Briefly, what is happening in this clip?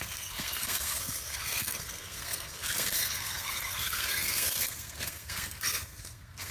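Electric RC rock crawler, an Axial Wraith, crawling over rocks and dry leaves: its motor and drivetrain whining in spurts under rustling, crackling leaves and tyres scraping on stone, with a few brief pauses.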